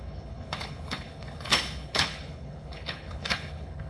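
A handful of sharp, separate clicks and knocks from something being handled, about six over four seconds with the loudest a little before the middle, over a faint low hum.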